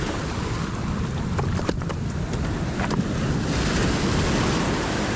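Surf breaking and washing over a cobble beach, with wind buffeting the microphone as a low rumble. A few light clicks come through around the middle, and the wash of the waves swells about three and a half seconds in.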